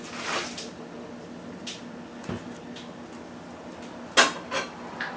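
A stainless-steel pot being handled: a few light clicks and knocks, then one sharp metallic clank near the end followed by two smaller ones.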